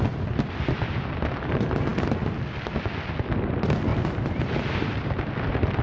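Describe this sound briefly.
Fireworks barrage: aerial shells bursting in rapid, overlapping succession, a continuous rumble of booms with sharp cracks on top and no pause.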